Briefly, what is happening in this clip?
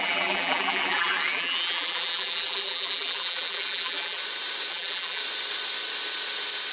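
Yamaha EF2800i inverter generator running under load from a circular saw.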